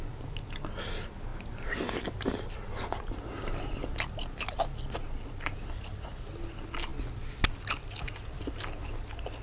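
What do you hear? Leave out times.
A man biting and chewing curry chicken: steady chewing with frequent sharp clicks, and three louder bites spread through.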